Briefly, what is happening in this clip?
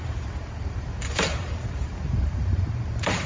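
Machete chopping into palm fronds.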